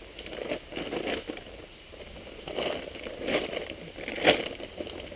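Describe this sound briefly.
Rustling and knocking of camping gear being handled and loaded into a car boot.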